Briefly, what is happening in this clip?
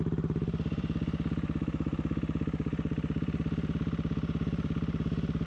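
Dirt bike engine running steadily on the trail.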